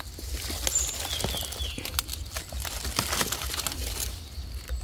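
Dry fallen leaves crackling and rustling in quick, irregular clicks as gloved hands dig through the leaf litter and cut a small mushroom loose with a knife.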